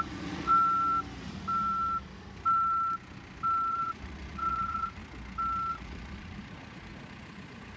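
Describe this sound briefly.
Caterpillar backhoe loader's diesel engine running and revving up and down as the machine is driven about.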